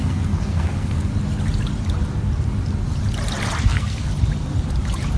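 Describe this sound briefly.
Small waves lapping and trickling over a pebble shore.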